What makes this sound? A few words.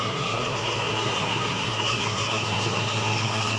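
diesel locomotive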